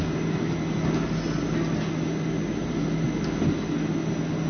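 Steady hum of a stationary electric passenger train standing at the platform, a low even tone under a wash of noise.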